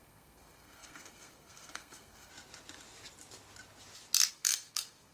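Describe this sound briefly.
Sharp metal clicks and snaps from a Stanley utility knife being opened and its blade changed, following some faint scraping.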